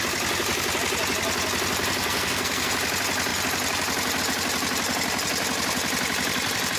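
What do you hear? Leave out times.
Small locally built diesel engine running steadily at idle, with a fast, even beat.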